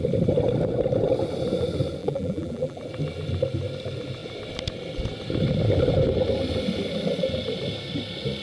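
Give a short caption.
Scuba diver breathing through a regulator underwater, heard through the camera housing.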